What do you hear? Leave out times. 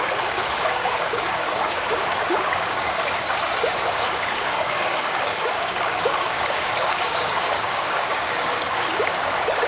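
Steady noise of running water, even and unbroken throughout.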